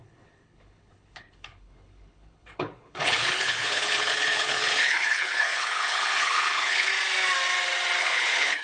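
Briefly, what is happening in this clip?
Electric drill driving a 1950s Woden Quiksaw circular-saw attachment through a wooden board.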